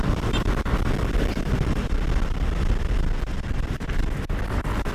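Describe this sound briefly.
Yamaha NMAX scooter ridden at speed: steady wind rush over the microphone with the engine's drone underneath, its pitch rising and falling a few times.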